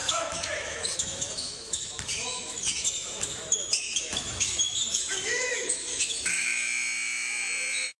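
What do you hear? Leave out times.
Basketball scrimmage on a hardwood court in a large gym: a ball bouncing, short sneaker squeaks and players' voices, all echoing.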